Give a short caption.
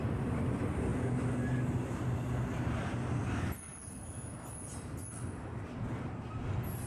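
Double-stack container well cars of a freight train rolling steadily past: a continuous heavy rumble of steel wheels on the rails, with scattered clicks and clanks.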